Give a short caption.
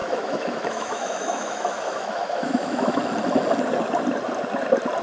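Scuba diver breathing through a regulator, heard underwater.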